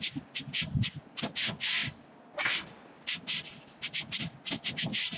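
Quick, rough scraping strokes, several a second and irregular, some brief and some longer, from a steel bar working against a red-hot rectangular iron forging.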